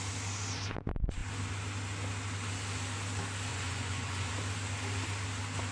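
Carrots, peas and bell peppers sizzling as they fry in a steel pan: a steady hiss over a low hum. About half a second in, the sound cuts out briefly and there is a loud low thump.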